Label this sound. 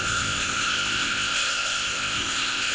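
sander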